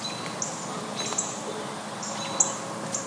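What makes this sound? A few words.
bird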